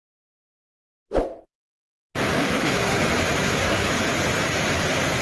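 A short burst of sound a little over a second in, then from about two seconds in a steady hiss of heavy rain.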